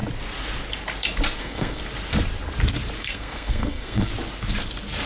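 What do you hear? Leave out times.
Close-up eating sounds: chewing and wet, squelching hand-mixing of rice and curry, with scattered small clicks against a steel plate.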